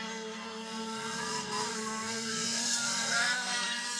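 Several autocross racing buggies' engines running and revving through a dirt-track corner, some engines rising and falling in pitch as they pull away over a steadier drone.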